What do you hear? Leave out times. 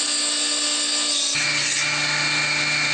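Benchtop belt sander running steadily while cut steel pipe pieces are held against the moving belt to clean up their edges, a motor hum under a grinding rasp.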